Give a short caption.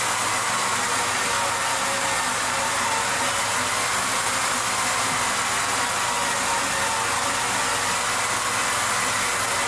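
Motors of a homemade motion-control camera rig running steadily as it drives the camera to its next position: an even hiss with a faint, slightly wavering whine.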